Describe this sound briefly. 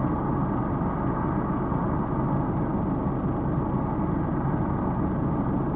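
Fendt 5220 E combine harvester running at work in a pea field, its engine and threshing machinery giving a steady, even drone.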